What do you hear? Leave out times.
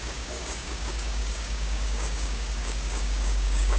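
Pencil scratching across paper in short, faint strokes, with a low steady hum underneath.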